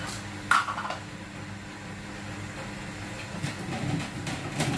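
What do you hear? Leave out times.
Dishes and utensils being handled at a kitchen counter.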